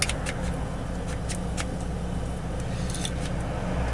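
A lighter being flicked to light a joint: a few short, sharp clicks in small clusters, over a steady low hum.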